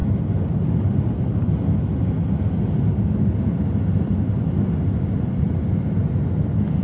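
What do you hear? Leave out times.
Road and wind noise of a car driving at highway speed, heard from inside the car.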